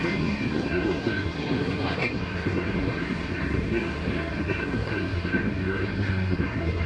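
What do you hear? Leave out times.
Loaded coal gondolas of a long freight train rolling steadily past close by: a continuous heavy rumble of wheels on rail with a light clickety-clack and a few faint knocks, and thin steady high tones running through it.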